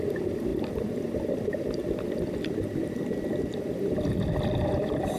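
Scuba diver's exhaled breath bubbling out of the regulator underwater, heard through the camera's underwater housing: a continuous low bubbling and gurgling that swells into a louder burst of bubbles about four seconds in.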